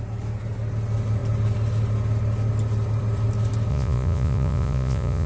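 A steady low mechanical hum, a motor or engine running at constant speed, with no change in pitch.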